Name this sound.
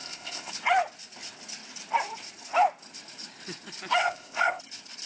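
dog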